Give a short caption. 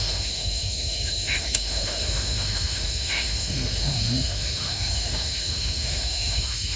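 Steady evening insect chorus, a continuous high-pitched trill, with a few brief sharp clicks scattered through it.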